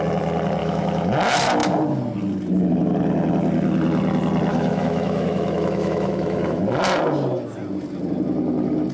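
Maserati Spyder V8 running at the exhaust, blipped twice, about a second in and again about six and a half seconds in, each rev rising sharply and falling back. The engine stops shortly before the end.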